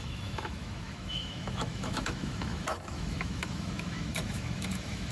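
Plastic trim clips in a car's roof trim being pried loose: a handful of short sharp clicks and knocks, the loudest about two and a half seconds in, over a steady low rumble.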